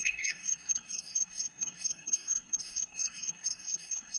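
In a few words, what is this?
insect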